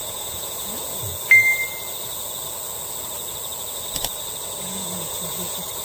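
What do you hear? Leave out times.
Evening outdoor ambience: insects trilling steadily in high, even bands. A few brief, high ringing notes sound over it.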